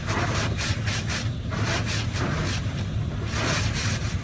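HydroSpray Rainmaker touch-free car wash spraying water against the car, heard from inside the cabin: repeated hissing pulses of spray over a steady low hum.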